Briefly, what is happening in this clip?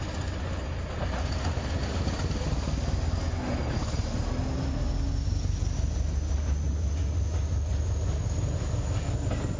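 Class 205 'Thumper' diesel-electric multiple unit's English Electric four-cylinder diesel engine working hard as the unit pulls away, a heavy low throb with wheel-on-rail noise.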